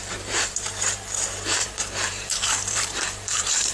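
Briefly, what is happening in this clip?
Flaky freezer frost being scraped and crunched: dense crackling scrapes that come in uneven bursts, with short pauses between them.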